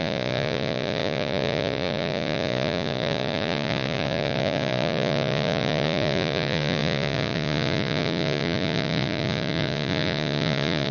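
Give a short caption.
Refrigeration compressor unit of a refrigerated truck's cooling system running, a loud, steady mechanical hum that does not change.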